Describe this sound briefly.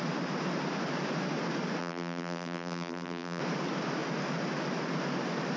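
Steady roar of Hance Rapid's whitewater ahead, an even rushing noise that holds without change.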